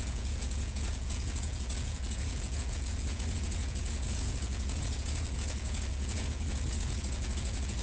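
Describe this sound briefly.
Drag race car's engine running steadily at a very loud, deep idle, heard from inside the cockpit.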